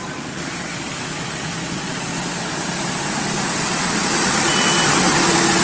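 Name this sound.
street sweeper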